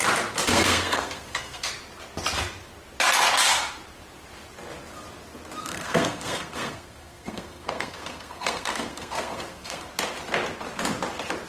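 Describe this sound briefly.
Hard plastic fairing-pocket panels of a Honda Goldwing 1500 being handled and moved: irregular clicks, taps and knocks, with a few louder thunks.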